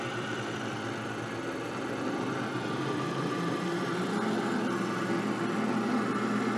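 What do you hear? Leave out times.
Monarch model K engine lathe running at slow speed while a large twist drill feeds into the spinning metal workpiece, drilling the bore to final size. The steady machine noise grows slightly louder.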